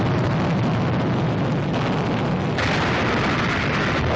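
Newsreel battle sound of shell and mortar explosions blending into a continuous dense noise with a heavy low end. It turns brighter and harsher about three seconds in.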